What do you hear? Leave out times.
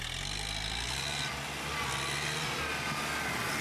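Kubota tractor's diesel engine running as the tractor works with its dozer blade, its pitch rising and falling and easing off briefly a few times.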